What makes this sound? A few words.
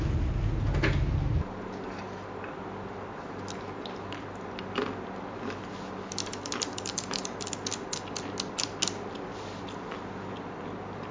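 mechanism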